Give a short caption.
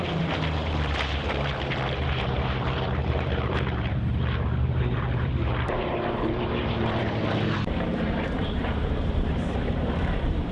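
Vought F4U Corsair's Pratt & Whitney R-2800 radial engine and propeller running at display power in a low flying pass.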